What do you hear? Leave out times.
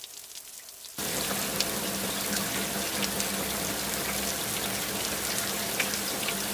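Heavy rain pouring onto a swimming pool and its paved deck: a dense, steady hiss flecked with small splashes of drops, over a low steady hum.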